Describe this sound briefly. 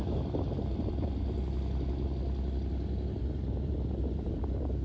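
A boat under way, its engine running with a steady low rumble, mixed with rushing wind on the microphone.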